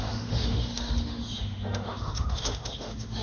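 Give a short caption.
Large dogs' claws clicking and scuffing on stone patio pavers as they walk.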